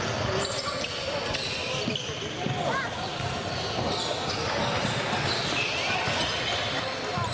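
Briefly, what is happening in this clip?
Basketball game in a large gymnasium: a basketball bouncing on the hardwood court amid players' and spectators' voices, echoing through the hall.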